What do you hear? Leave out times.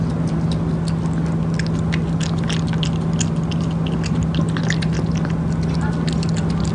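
Chihuahua eating dry kibble from a plastic bowl: an irregular run of small crunches and clicks as it chews, over a faint steady low hum.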